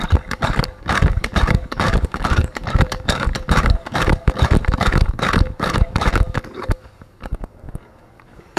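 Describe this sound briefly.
A hand tool jabbing and scraping at drywall chewed thin by yellow jackets, breaking and crumbling the edge of the hole.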